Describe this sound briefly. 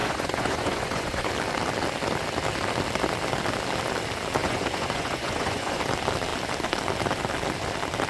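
Steady rain falling: a dense, even hiss made of many small drop hits that holds without pause.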